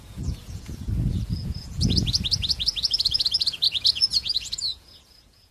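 European goldfinch singing: a fast twittering run of short, downward-sliding notes, several a second, starting about one and a half seconds in and cutting off suddenly near the end, over a faint low rumble.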